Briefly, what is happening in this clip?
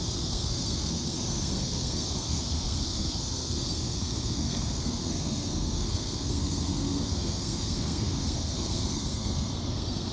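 Wind rumbling steadily on the microphone, over a constant high hiss.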